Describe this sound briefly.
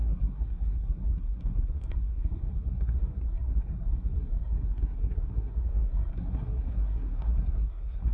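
VFII Commodore's 6.2-litre V8 engine heard from inside the cabin under hard driving, with a constant deep rumble.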